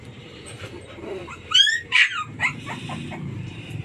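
Very young pitbull puppies whimpering and squealing: two loud rising cries just before halfway, followed by a few shorter, weaker whimpers.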